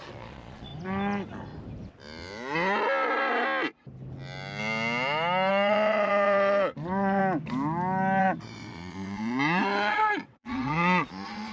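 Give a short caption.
Highland cattle mooing one after another, many long moos that rise and fall in pitch, often overlapping. The herd is calling because a calf is out.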